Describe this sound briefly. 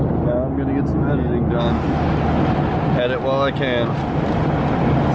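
Airliner cabin noise in flight: a loud, steady low roar of engines and airflow.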